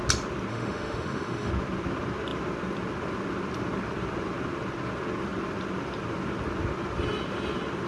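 Steady, even background noise of a room, with one sharp click just after the start and faint sounds of a woman eating rice by hand.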